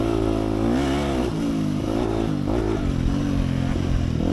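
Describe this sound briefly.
2007 KTM 250 EXC-F dirt bike's single-cylinder four-stroke engine running under load on a trail. Its pitch rises and falls continually as the throttle opens and closes, with a few short knocks scattered through.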